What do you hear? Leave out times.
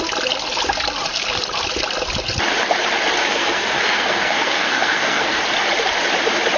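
Valley stream water running and trickling.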